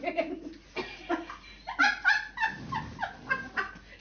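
Several women laughing and giggling in short bursts, with brief excited calls.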